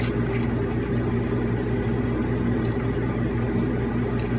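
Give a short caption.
Air conditioner running with a steady, even hum, with a few faint clicks over it.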